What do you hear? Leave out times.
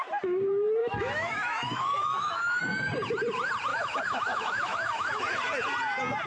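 Siren-like wailing: long rising calls.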